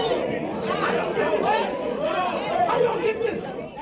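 Speech only: a man rapping a battle-rap verse a cappella, with other voices chattering in a large room.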